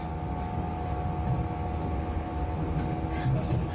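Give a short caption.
Onboard running sound of a 415 series electric train's motor car: traction motor and gear hum at a steady pitch over wheel-on-rail rumble, as the train holds a steady speed.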